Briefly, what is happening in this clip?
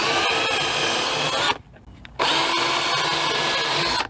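Electric drill pre-drilling holes near the bottom of wooden siding boards so they won't split.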